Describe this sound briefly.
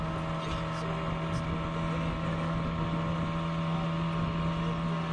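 A motorboat's outboard engine running at a steady speed, an even drone holding one pitch.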